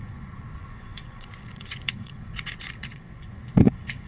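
Metal carabiners and a zip-line pulley clinking against each other as harness gear is handled and clipped, with one loud sharp knock near the end.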